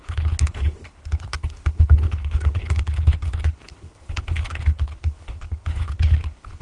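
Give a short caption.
Typing on a computer keyboard: irregular runs of keystrokes with short pauses between them, each key giving a click over a dull low thud.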